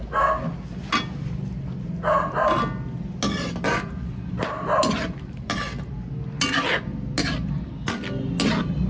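A dog barking several times in short calls, begging for the food, while a spatula scrapes and clicks against a wok as chicken in sauce is stirred.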